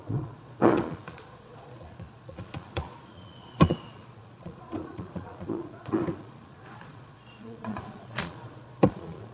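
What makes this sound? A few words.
computer keyboard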